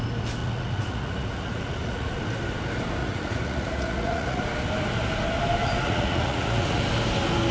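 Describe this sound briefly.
Tobu 50090 series electric train pulling away from the platform.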